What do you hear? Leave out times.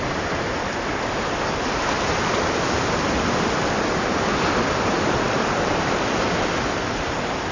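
Ocean surf.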